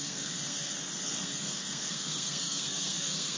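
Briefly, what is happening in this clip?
Airbrush spraying a light mist of paint: a steady, even hiss of air with no break, over a low steady hum from the air compressor feeding it.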